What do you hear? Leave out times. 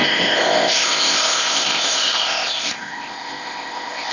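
A run of short woodworking-machine clips: a table saw, a miter saw and a thickness planer running and cutting or planing boards, each clip starting and stopping abruptly. In some, a motor whine rises and falls as a blade spins up and winds down.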